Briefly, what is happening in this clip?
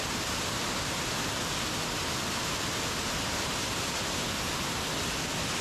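Steady rush of a river flowing over rocks: an even, unbroken water noise.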